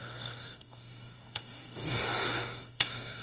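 Two sharp clicks about a second and a half apart from the on/off switch of a toy RC boat's remote control being flicked, with a soft breath between them.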